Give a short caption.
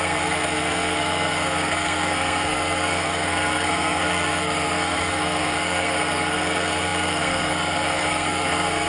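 Aerochute powered parachute's engine and propeller running steadily in flight.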